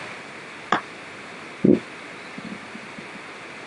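Computer mouse clicking twice as a clip is dragged and dropped, over quiet room tone: a sharp click about a second in, then a duller, softer click about a second later.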